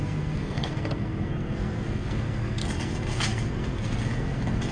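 A car driving, heard from inside the cabin: a steady low engine and road rumble. A few faint clicks and rustles come in the second half.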